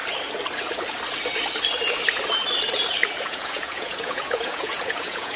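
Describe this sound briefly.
Steady rain falling, a continuous hiss with scattered drips.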